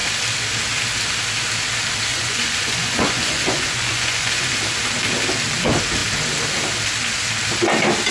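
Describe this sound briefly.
Chicken breasts sizzling steadily in oil on a hot electric grill pan, with a few short knocks and clatters.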